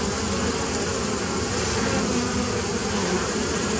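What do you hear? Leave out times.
Honey bees buzzing as they fly in and out of the entrance of a nuc hive: a steady, continuous hum of many wings.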